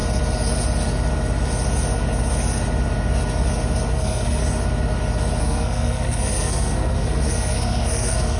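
Washing machine on its spin cycle, a steady low rumble with a faint steady whine above it.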